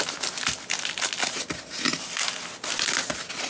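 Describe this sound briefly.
Hands tearing open a cardboard postal mailing box and crinkling the wrapping inside.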